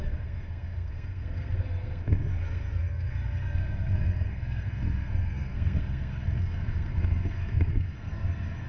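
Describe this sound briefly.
Fiat 180-90 tractor's six-cylinder diesel engine running steadily under load while pulling a plough through the soil.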